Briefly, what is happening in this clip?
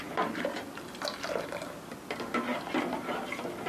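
A steel ladle stirs milk in a stainless steel saucepan, scraping and clinking irregularly against the pan's sides and bottom.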